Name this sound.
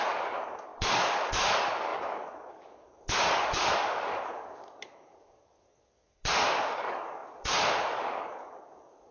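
pistol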